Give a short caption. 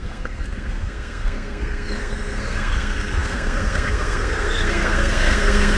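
A motor vehicle passing close by on the street.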